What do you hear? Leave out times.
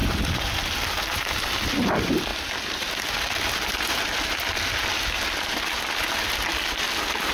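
Bicycle tyres rolling over a dirt and gravel forest track: a dense, steady crackle over a fluctuating low rumble.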